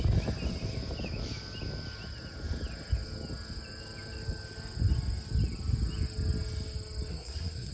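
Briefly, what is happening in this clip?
Field insects such as crickets: a steady high drone with many short repeated chirps, under gusty wind rumble on the microphone.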